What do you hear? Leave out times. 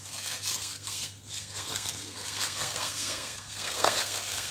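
Paper napkin rustling and crinkling as it is unfolded and pressed to the face, a soft, irregular crackle with many small snaps.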